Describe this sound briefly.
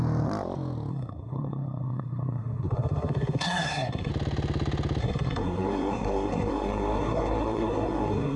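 Dirt bike engine running as the bike is ridden along a trail, its pitch rising and falling with the throttle.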